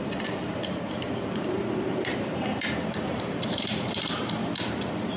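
Small plastic remote fan-controller module and its wire connectors being handled and fitted into a ceiling fan's motor housing: scattered light clicks and rattles, a few sharper ones in the second half.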